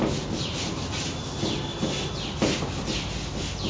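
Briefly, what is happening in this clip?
Chalk scratching and tapping on a blackboard in a few short strokes as letters are written. Small birds chirp repeatedly in the background, each call a quick falling whistle.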